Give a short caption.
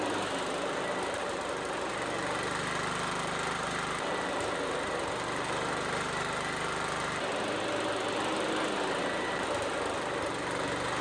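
A few clicks and knocks.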